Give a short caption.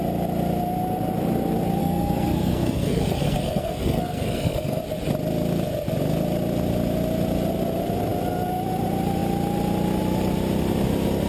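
Go-kart engine heard close up from a camera on the kart, running hard through a lap.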